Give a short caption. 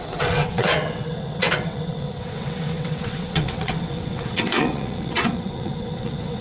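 Irregular knocks and clicks of things being handled.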